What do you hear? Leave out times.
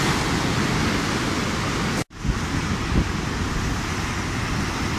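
Waikato River's white-water rapids at Huka Falls rushing through a narrow rock gorge, a steady roar of water.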